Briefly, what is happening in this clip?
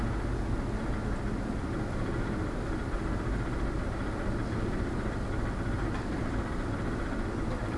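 Steady low hum and hiss of room background noise, with no speech and only a couple of faint ticks.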